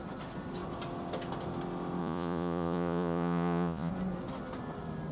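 Audi RS3 LMS TCR race car's turbocharged four-cylinder engine pulling hard, its note climbing steadily for about four seconds, then dropping sharply before pulling again at a lower pitch. Sharp crackles run through it.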